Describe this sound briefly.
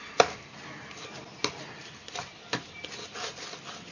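Soft rice-flour dough log rolled and pressed by hand on a wooden cutting board: a few light knocks on the board.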